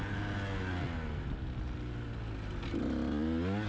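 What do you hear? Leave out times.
KTM 150 XC-W two-stroke single-cylinder dirt bike engine under way, revving up and dropping back again and again as the throttle is worked.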